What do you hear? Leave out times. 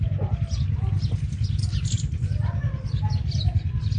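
Small birds chirping over and over in quick short notes, above a steady low rumble.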